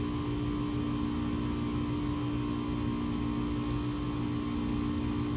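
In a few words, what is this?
machine hum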